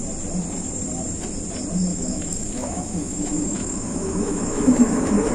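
Atomberg Renesa+ BLDC ceiling fan spinning up after switch-on, running very quietly, under a faint steady high-pitched whine. Near the end the fan's draught starts to rumble on the microphone and grows louder.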